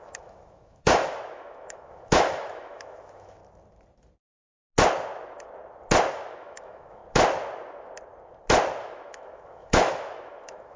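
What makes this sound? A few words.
pistol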